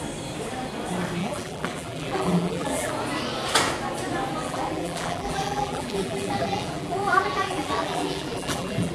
Calabuso North, Tagaytay, Cavite, Filippinerna - Tagaytay People´s Park in the Sky #2
Tourists, swallows and market vendors at the unfinished mansion (palace in the Sky) from the Marcos period in the eighties, now a tourist attraction with widespread views from the top of the inactive stratovulcano Mount Sungay (or Mount Gonzales). Recorded in the stairway between 1st floor and ground floor. WLD 2016